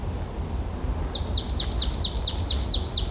Minstead, UK - 044 Glorious Day